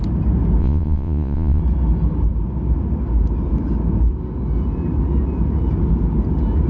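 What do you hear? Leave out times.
Steady low rumble in the cabin of a Boeing 737-800 rolling along the runway and taxiway after landing.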